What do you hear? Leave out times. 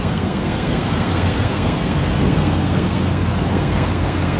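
Wind buffeting the microphone over the wash of choppy open sea, with a steady low drone of ship engines underneath.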